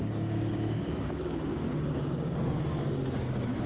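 Mercedes-AMG GT R Pro's twin-turbo V8 with an Fi exhaust running at low revs as the car creeps up to the drag start line. It is a steady, loud engine drone whose pitch shifts a little.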